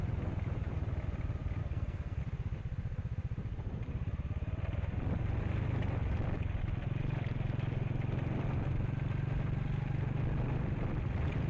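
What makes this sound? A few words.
motorcycle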